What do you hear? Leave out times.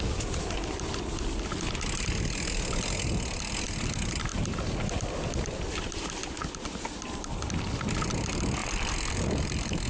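Mountain bike riding down a rough dirt trail: tyres rolling over the ground and the bike rattling over bumps, with a steady low rumble of wind on the microphone.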